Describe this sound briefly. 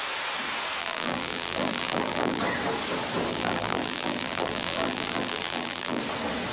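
Steam locomotive standing at the platform, venting steam with a loud, steady hiss.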